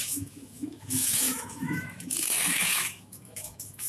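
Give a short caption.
A hand scooping and crumbling crisp fried aloo bhujia sev on a steel plate.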